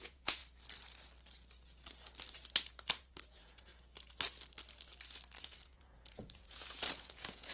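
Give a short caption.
Clear plastic shrink wrap being torn off an Apple Watch SE box.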